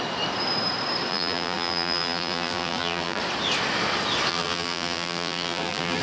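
Steady outdoor background noise with a thin high tone held for about a second and a half, a few short falling chirps and scattered clicks.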